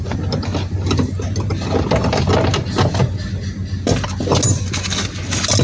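Ratchet wrench clicking as the 10 mm bolt holding the fuse box housing is undone, with scattered metallic clinks, a few louder ones in the second half, over a steady low hum.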